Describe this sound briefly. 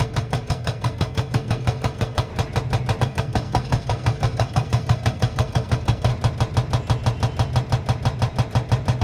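Excavator-mounted hydraulic breaker hammering a concrete road surface.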